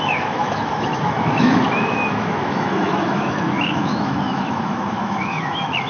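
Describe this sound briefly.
Small birds chirping, short calls here and there, over a steady low rumble.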